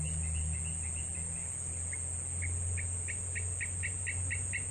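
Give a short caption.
Steady high-pitched insect drone.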